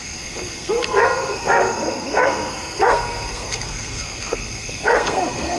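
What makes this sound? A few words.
dog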